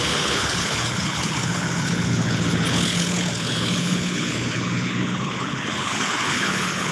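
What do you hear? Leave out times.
Road traffic: motor vehicle engines and tyres running along a road, a steady rush with a low engine hum that comes and goes.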